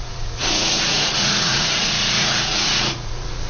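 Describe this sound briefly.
Bench grinder motor humming steadily while a tan suede combat boot is pressed against its spinning wheel, a harsh scrubbing hiss as the wheel roughs up and cleans the leather.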